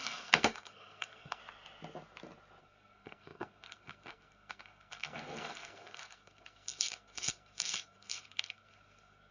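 Clear plastic zip-lock bags crinkling and rustling as they are handled and set down, in several short bursts with a few light clicks between them.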